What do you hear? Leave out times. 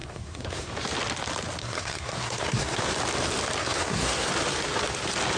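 A plastic bag of wood shavings crinkling and rustling as the shavings are poured out into a chicken nesting box.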